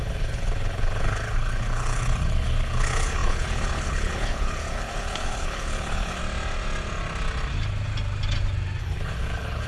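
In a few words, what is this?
UTV engine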